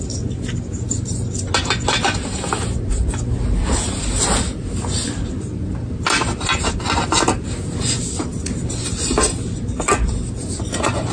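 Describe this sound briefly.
Scattered small clicks and taps of Neutrik powerCON panel connectors being handled and set into the cut-out holes of a metal rack power panel, with light rubbing between.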